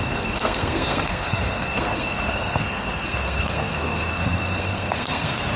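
Cats eating dry kibble from a metal tray, heard as a few faint scattered crunches and clicks over a steady high-pitched hum.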